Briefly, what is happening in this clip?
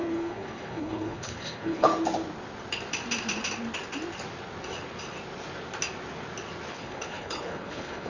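Steel kitchen utensils clinking and tapping against a ceramic mug as coffee is poured from a saucepan through a small strainer.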